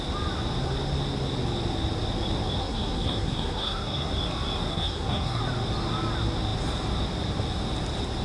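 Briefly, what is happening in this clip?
A faint, steady chorus of insects chirping, a continuous high pulsing trill.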